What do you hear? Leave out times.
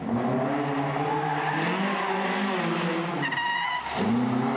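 Rally-prepared Volvo 240's engine revving hard under full throttle, its pitch climbing as it accelerates.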